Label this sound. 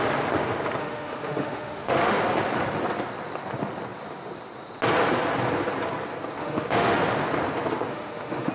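fireworks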